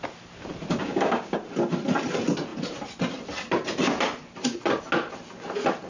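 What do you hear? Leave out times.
Handling noise as a camcorder and its cardboard box are moved about and set down on a wooden table.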